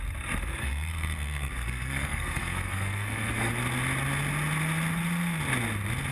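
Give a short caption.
Motorcycle engine running under way, with wind noise over the microphone.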